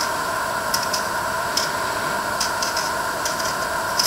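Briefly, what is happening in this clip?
Small kitchen knife paring the skin off a potato by hand.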